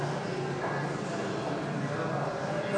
Muzej norosti, Museum des Wahnsinns, Trate, Slovenia - voices
Zgornja Velka, Slovenia, 20 June 2015, 19:57